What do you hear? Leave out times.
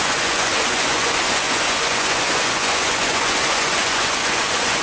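Aquarium water and air bubbles: a steady rushing hiss of bubbling water, with a faint high steady tone above it.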